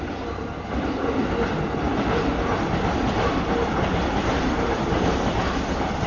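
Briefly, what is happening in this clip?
A Japanese level crossing's warning bell rings in a steady repeating pulse.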